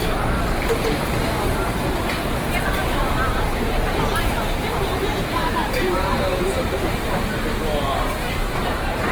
Walking through the Night Market, Traffic Sound, Tourist, Various shops voices
Sony PCM D50+ Soundman OKM II